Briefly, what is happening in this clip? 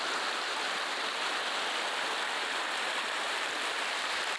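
Shallow mountain stream rushing over a rocky bed, heard close up as a loud, steady rush of water.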